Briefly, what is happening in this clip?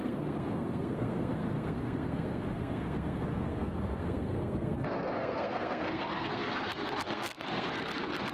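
Jet aircraft engines of a formation flying display, heard as a steady wash of engine noise.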